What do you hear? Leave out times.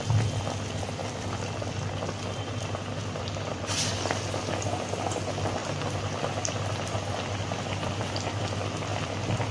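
Dal fritters (paruppu vadai) deep-frying in hot oil in a kadai: a steady sizzle.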